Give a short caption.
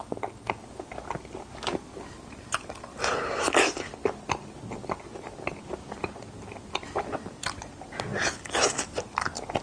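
Close-miked biting and chewing of strawberry Chapssaltteok Ice, frozen mochi rice cakes filled with ice cream, with many irregular wet clicks and crunches.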